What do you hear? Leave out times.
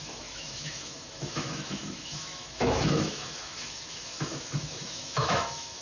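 Kitchen sink tap running steadily.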